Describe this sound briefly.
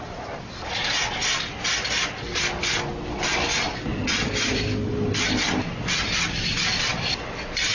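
Aerosol spray paint can hissing in many short bursts as red brake caliper paint goes on.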